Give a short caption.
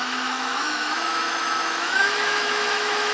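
KitchenAid stand mixer motor whirring as its wire whisk beats cold heavy cream.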